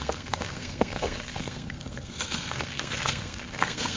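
A lump of sand-cement being crumbled by hand into water: a steady gritty hiss with many irregular sharp crackles as grains and small pieces break off and fall.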